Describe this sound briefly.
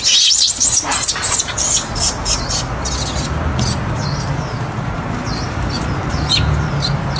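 High-pitched animal chirps and squeaks.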